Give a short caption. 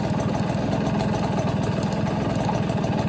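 BSA D13 Bantam's single-cylinder two-stroke engine idling steadily.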